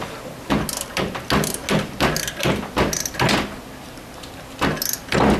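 Ratchet of a click-type torque wrench clicking in short, irregular runs as flange bolts are tightened, with a louder knock of metal near the end.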